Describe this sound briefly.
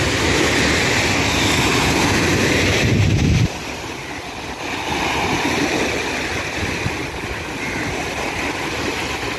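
Small waves breaking and washing up a sandy beach, swelling and easing, with wind blowing across the microphone.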